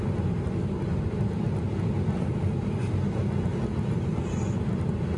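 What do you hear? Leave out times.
Steady cabin roar inside a Boeing 737-800 on approach with its flaps extended: the CFM56 engines and the rush of air around the airframe make a deep, even rumble that does not change.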